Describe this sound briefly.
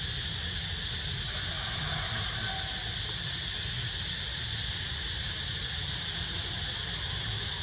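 Cicadas buzzing steadily in a high, unbroken drone.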